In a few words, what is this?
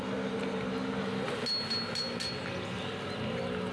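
jet ski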